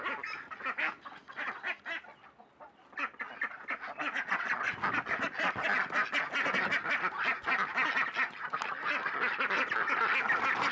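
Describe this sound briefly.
A crowded flock of Pekin ducks quacking noisily and constantly as they are hand-fed.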